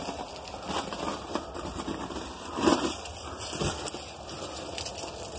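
Footsteps crunching on gravel track ballast at an uneven walking pace, with one louder crunch about halfway through.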